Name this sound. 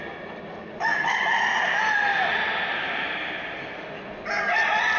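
rooster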